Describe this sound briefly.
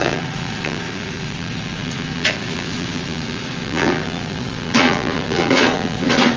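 Metal clunks and knocks of a small Char-Broil portable gas grill being handled: about a dozen sharp knocks spread out.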